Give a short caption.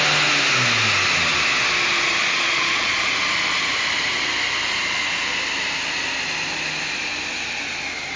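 Air-cooled flat-four engine of a Volkswagen Type 2 bay-window bus, run on a rolling-road dyno.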